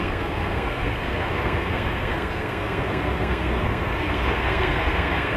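Distant train approaching, heard as a faint, steady low rumble under outdoor background noise that grows slightly louder near the end.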